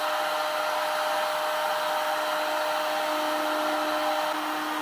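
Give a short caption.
Electric heat gun running steadily, a rush of blown air with a steady hum from its motor, heating a PVC pipe to soften it for bending.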